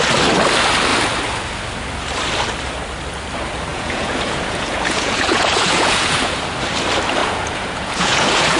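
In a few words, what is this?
waves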